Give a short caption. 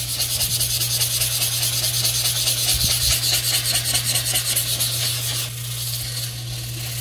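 Softened paint being scraped off a plastic model car body with a small tool: faint, irregular scratching with scattered small clicks.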